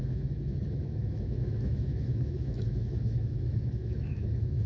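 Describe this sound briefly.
Moving passenger train heard from inside the coach: a steady, unbroken low rumble of the train running along the track.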